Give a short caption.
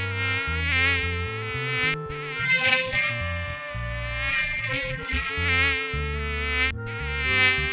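Flying insect buzzing: a continuous drone that wavers up and down in pitch, breaking off briefly a few times.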